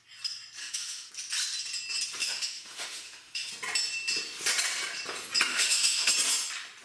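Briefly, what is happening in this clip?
Metal tubes and parts of a portable motorcycle tire changer clinking and clanking repeatedly as the stand is taken apart and the pieces are packed into its carry bag.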